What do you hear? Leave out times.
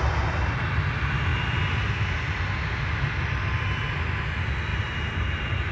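Jet airliner turbofan engines of a landing Embraer 190.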